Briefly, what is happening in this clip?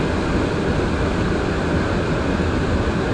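Montreal Metro MR-73 rubber-tyred train running along the line, heard from inside the car: a steady, loud rumble that holds level throughout.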